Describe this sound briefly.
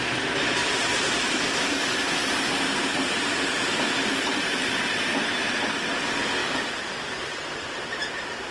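Diesel locomotive engine running as the locomotive moves along the station tracks.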